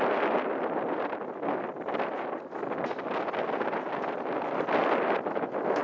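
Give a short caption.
Wind buffeting the camera's microphone outdoors, a steady rushing that rises and falls in gusts.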